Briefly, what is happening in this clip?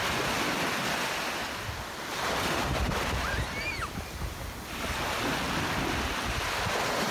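Small surf waves breaking and washing up the sand.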